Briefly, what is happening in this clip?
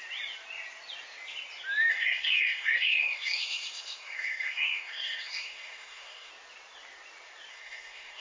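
Small birds chirping and twittering in quick, overlapping calls, with short pauses between flurries.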